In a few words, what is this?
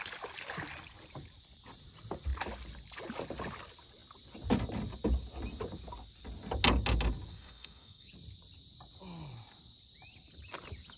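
fish splashing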